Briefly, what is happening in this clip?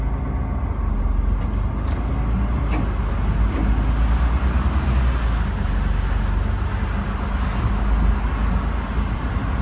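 Bus engine and tyres on a snow-covered road, a steady low rumble of driving noise heard from the driver's cab.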